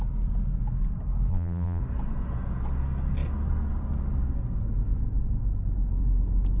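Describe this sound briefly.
A car driving on a paved road, heard from inside the cabin: a steady low rumble of tyres and engine.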